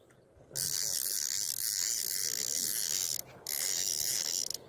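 Fishing reel being cranked: a dense mechanical clicking whir. It starts about half a second in, breaks off briefly, then runs again for about another second.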